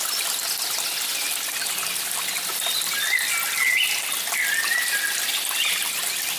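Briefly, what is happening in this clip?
Water trickling steadily over stones.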